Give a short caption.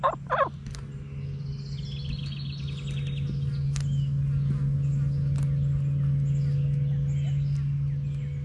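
A chicken calling.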